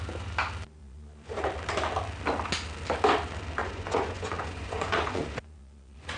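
Spool clamps knocking and clattering as they are handled and fitted around the rim of a viola da gamba body: irregular sharp clicks and knocks, several a second. A steady low mains hum runs under them and drops out twice, briefly.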